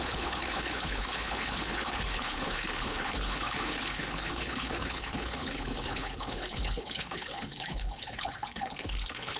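Water pouring out of a tipped canister filter into a plastic bucket, a steady splashing stream that thins to a weaker, broken trickle over the last few seconds as the canister empties.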